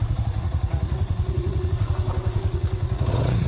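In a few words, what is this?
motorcycle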